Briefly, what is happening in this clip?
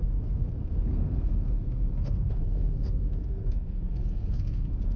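Mazda RX-8's twin-rotor Renesis Wankel engine heard from on board during track driving, its note repeatedly climbing in pitch and dropping back through gear changes and corners, over heavy low road and wind rumble.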